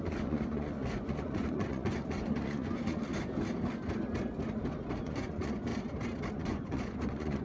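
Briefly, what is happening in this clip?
Miniature park train running, heard from an open carriage: a steady engine drone with wheel rumble and frequent clicks from the track.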